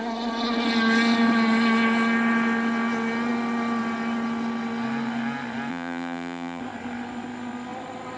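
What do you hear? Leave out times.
Radio-controlled racing boats' small engines running flat out on the water.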